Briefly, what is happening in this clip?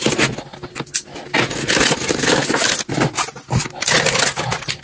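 Cardboard action-figure window box being opened and its clear plastic tray slid out.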